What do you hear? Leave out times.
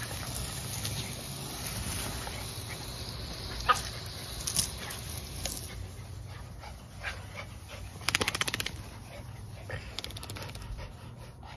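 Toy Manchester Terriers vocalizing while they play, with the hiss of water spraying from a garden hose.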